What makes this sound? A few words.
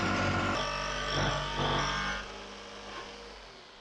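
jigsaw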